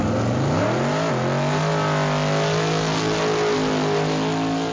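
Ford Mustang drag car's engine revving up and held at steady high revs through a burnout, the rear tyres spinning in smoke. The revs climb, dip briefly about a second in, then stay level until they drop away sharply near the end.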